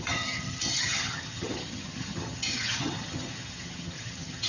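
Hot oil sizzling as sweet jaggery bhajiya (fritters) deep-fry in a steel kadai, with a slotted steel spoon scraping against the pan four times as the fritters are stirred and turned.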